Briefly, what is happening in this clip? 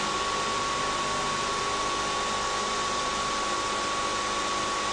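Milling machine spindle running steadily while an end mill makes a slow, light cut in a vise-held part, taking passes of about fifty thousandths toward final depth. It gives a steady high whine over an even hiss.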